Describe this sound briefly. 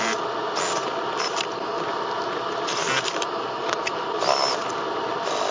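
Quilted fabric being handled at a domestic sewing machine: rustling and irregular light clicks as binding is fed under the presser foot and a sewing clip is handled.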